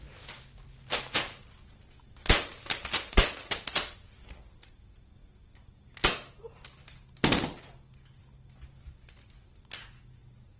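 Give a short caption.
Toy pistol fired repeatedly: a string of sharp, cap-gun-like bangs at irregular intervals, some in quick pairs.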